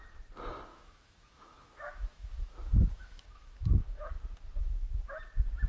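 Hunting dogs barking in the distance while on the trail of wild boar, short barks at irregular intervals of a second or so. Low thuds and rumble from the camera being moved come in the middle and near the end.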